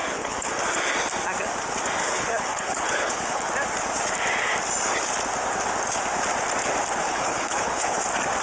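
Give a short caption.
Hoofbeats of a ridden Rocky Mountain Horse mare on dirt and gravel, a run of light clicking strikes.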